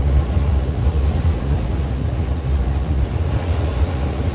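Wind buffeting the microphone as a steady low rumble, over the wash of sea waves breaking against the rocks below.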